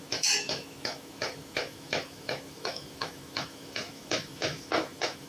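Knife tip tapping against the bottom of a metal baking tin as a soft cake is cut into squares: quick, fairly even clicks, about three a second, that stop near the end.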